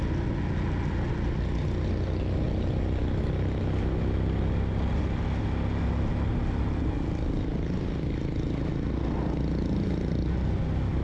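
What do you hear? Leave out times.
Motorbike engine running steadily while cruising along, with wind and road noise rushing across the microphone.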